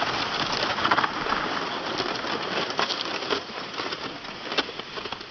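Snow crunching underfoot in a quick, irregular run of crunches, growing fainter near the end.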